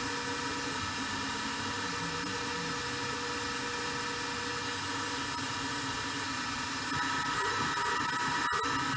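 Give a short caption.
Irregular metal clanks and knocks of parts being handled at a bench vise.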